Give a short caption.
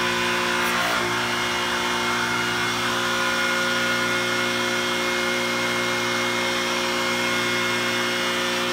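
Steady electric hum of the hydraulic power unit driving a guillotine crimping tool as it slowly squeezes a steel pipe flat, with three faint clicks spread through.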